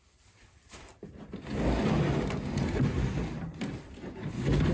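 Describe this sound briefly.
Plywood camper-build panels and a wooden frame being slid and lifted out of a pickup truck bed: wood scraping along the bed with several knocks and thuds as the pieces bump and are set down.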